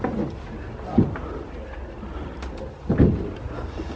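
A few slow, dull footsteps thudding on old wooden boards, spaced irregularly one to two seconds apart.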